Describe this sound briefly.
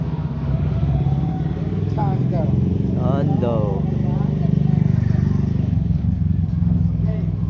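Street traffic: a steady low engine rumble from passing motorcycles and cars.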